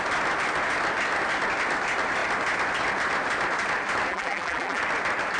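Loud, steady applause from a room full of people clapping, including the panel at the head table.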